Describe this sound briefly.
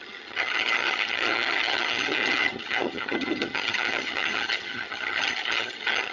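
Volvo hydraulic excavator digging rocky soil: the machine works in uneven surges, with clattering and rattling from the bucket and stones.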